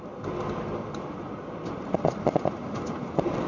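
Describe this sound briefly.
A car driving, its engine and road noise heard from inside the cabin, with frequent short clicks and crackles over the steady rumble.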